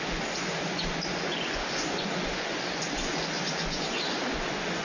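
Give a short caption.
Insects droning steadily in a high, even tone.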